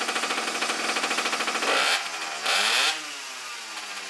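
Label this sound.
motorcycle engine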